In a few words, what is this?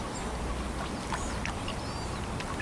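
waterfowl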